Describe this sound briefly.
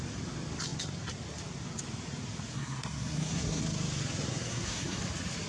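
Steady low outdoor rumble.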